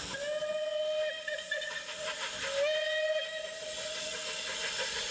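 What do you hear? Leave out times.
Steam locomotive hissing steadily, with steam blowing from the open cylinder drain cocks as it moves along.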